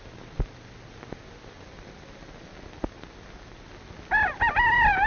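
A rooster crowing once, one long crow beginning about four seconds in: the Pathé rooster trademark's crow. Before it there is only the hiss of an early optical film soundtrack, with two sharp clicks.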